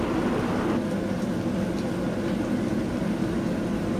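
Mutton and fried onions sizzling steadily in hot desi ghee in a steel pot over high heat, with a few faint ticks.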